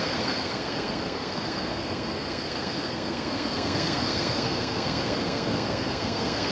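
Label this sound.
ocean surf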